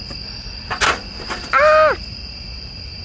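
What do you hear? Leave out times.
Steady high trilling of night insects.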